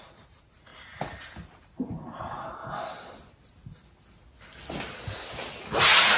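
Hands rubbing and scratching through a dog's fur, an irregular rustling and scraping, loudest about six seconds in.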